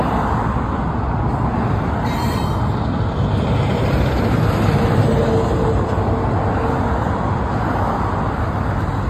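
Double-stack intermodal freight train rolling past: a steady rumble of wheels on rail. A thin steady whine comes in for a couple of seconds around the middle.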